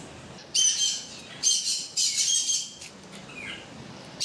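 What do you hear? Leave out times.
Pet conures calling: many short, high-pitched squawks, one after another in quick bursts and rapid clusters.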